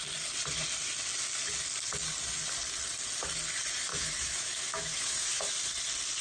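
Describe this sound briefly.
Tomatoes frying with garlic and onion in hot olive oil in a frying pan.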